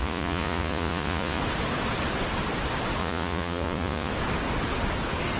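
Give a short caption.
Steady rushing of a 100-metre waterfall and the fast river rapids below it, an even wash of water noise with no breaks.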